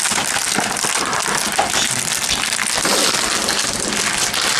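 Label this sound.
wrapping paper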